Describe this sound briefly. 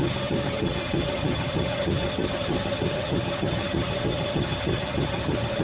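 Small replica of Robert Stirling's 1816 hot-air engine running over its lit burner.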